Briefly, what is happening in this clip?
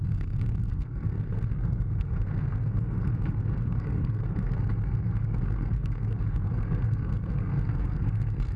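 Steady wind rush and rumble on a handlebar-mounted GoPro's microphone while a road bicycle rolls along asphalt, with tyre noise underneath.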